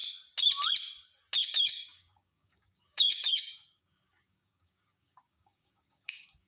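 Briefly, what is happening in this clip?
Indian ringneck parakeets calling.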